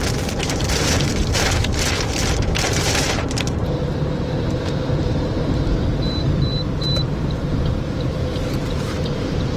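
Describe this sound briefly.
Car driving, heard from inside the cabin: steady road rumble.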